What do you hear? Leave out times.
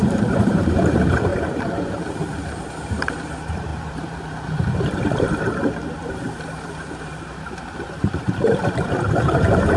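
Scuba diver breathing through a regulator underwater.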